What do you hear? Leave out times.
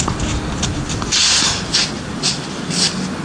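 Tennis rally: sharp pops of racket strings striking the ball.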